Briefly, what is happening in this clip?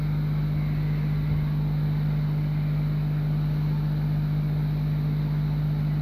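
Aquarium filter pump running with a steady low hum.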